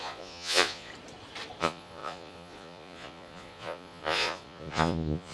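Knife and hand handling sounds on a plastic cutting board while cleaning a fish: a few sharp knocks and scrapes, then heavier thuds about 4.5 seconds in. Just before the end, the hiss of water from a hose spray nozzle starts up.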